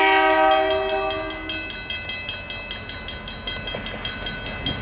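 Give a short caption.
Air horn of a CN EMD GP38-2 diesel locomotive blowing long chords of several notes.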